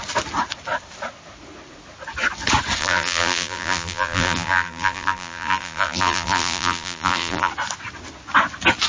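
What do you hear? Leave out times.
A dog panting close by in irregular runs of quick breaths.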